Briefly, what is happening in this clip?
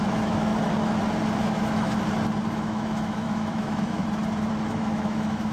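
A car engine running steadily.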